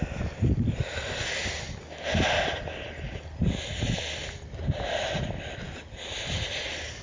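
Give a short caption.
A walker breathing heavily while climbing a grassy slope, breath after breath, with the low thumps of footfalls and the handheld camera moving.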